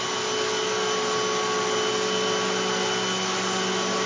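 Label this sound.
vacuum cleaner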